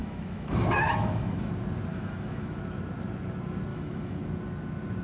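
Pump jack's fixed-speed electric motor started directly without a soft starter: about half a second in, the drive belts squeak in a sudden half-second burst as the unit jerks into motion, the sign of a very sudden start that stresses the whole drive train. The squeal fades and the pump jack runs on with a steady hum and a faint whine.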